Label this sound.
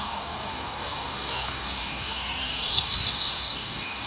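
bird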